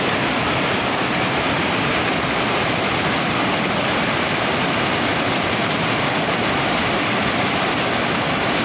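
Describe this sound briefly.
Small waterfall cascading over boulders.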